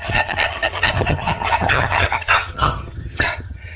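Rapid, rhythmic panting breaths, several a second.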